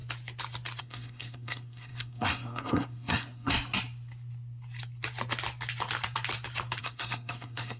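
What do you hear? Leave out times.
Tarot cards being shuffled by hand: long runs of quick flicking clicks.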